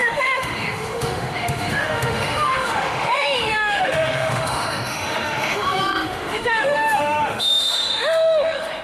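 Spectators and players shouting over a basketball game, with a ball bouncing on the hardwood court. About seven and a half seconds in, during a scramble for a loose ball, a referee's whistle blows for about a second.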